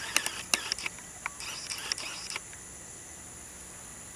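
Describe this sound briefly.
Steady, high-pitched drone of an insect chorus.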